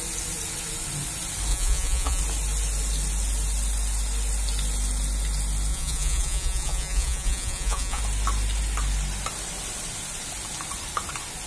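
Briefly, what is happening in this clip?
Wet masala paste frying in plenty of hot oil in a kadhai: a steady sizzling hiss.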